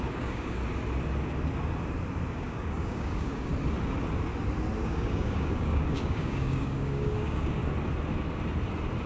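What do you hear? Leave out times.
Road traffic noise: cars passing on the street, a steady low rumble.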